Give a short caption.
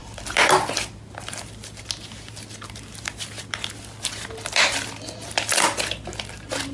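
Thick, creamy butter-clay slime being stretched, folded and pressed by hand, giving irregular sticky clicks, crackles and pops.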